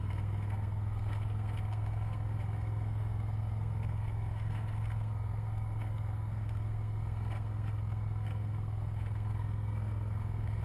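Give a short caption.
Victory motorcycle's V-twin engine running steadily under way, with a rush of wind and road noise over it.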